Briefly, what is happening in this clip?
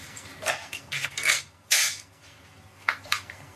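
A disc book being slid into the slot of a box set's display base by hand: an irregular run of scrapes, rustles and sharp taps, with several louder knocks spread through.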